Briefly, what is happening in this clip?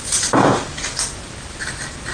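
Hand cutters and other tools being handled on a wooden workbench.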